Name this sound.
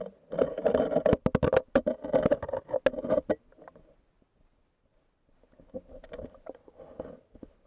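water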